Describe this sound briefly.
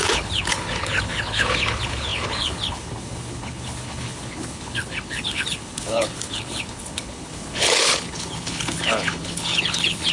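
Young chickens peeping in clusters of short, falling chirps.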